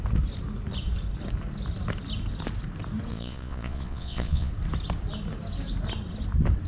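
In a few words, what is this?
footsteps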